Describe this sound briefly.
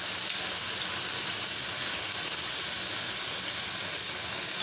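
Nei appam batter deep-frying in hot oil in a kadai: a steady sizzle as the first side cooks. A few light clicks come from the perforated metal ladle moving in the oil against the pan.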